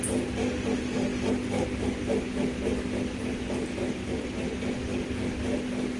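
Steady low hum, with a few faint light ticks near the start.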